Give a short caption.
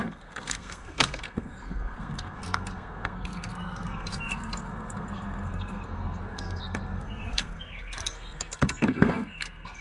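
Scattered knocks and taps against a plastic kayak as a caught smallmouth bass and tackle are handled, with birds chirping.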